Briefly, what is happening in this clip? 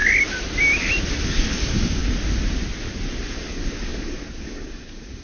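Outdoor ambience: a low wind rumble on the microphone with birds chirping.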